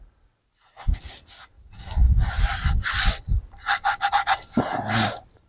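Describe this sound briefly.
A bag and the gear in it being handled.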